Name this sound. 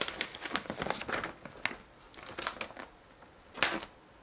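paper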